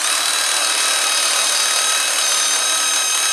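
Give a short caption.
Electric drill driving a half-inch masonry bit into a concrete slab through a steel socket used as a centring guide, drilling a pilot hole for a lift anchor.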